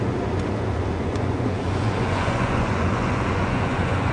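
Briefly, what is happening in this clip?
The 2006 Subaru Legacy's climate-control blower fan blowing air through the dash vents, a steady rush over a low hum.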